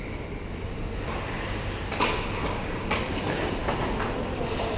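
Ice hockey sticks and puck on a rink: one sharp clack about two seconds in, the loudest sound, then a couple of lighter clacks, over the steady scrape of skates on the ice.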